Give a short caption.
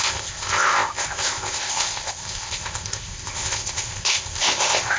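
Packaging handling: a cardboard shipping box is opened and a plastic mailer lifted out, giving irregular rustling and crinkling with a few sharp taps.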